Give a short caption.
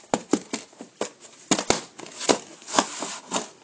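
VHS cassettes and their sleeves being handled: irregular plastic clicks, knocks and rustling as tapes are picked up, turned over and set down on a wooden floor.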